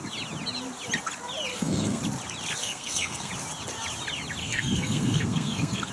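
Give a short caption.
A flock of eight-week-old chickens calling constantly with many short, high, falling peeps, several at a time, with a few low rumbles now and then.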